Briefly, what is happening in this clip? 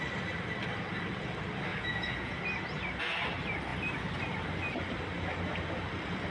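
Hand-tool and metal handling noises from work deep in a car's engine bay.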